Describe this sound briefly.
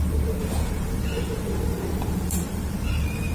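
About five sharp, scattered computer mouse clicks over a faint, steady low hum.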